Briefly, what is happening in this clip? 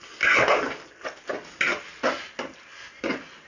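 A metal utensil mixing and mashing guacamole in a bowl: quick, irregular clinks and scrapes against the bowl, with a couple of short pauses.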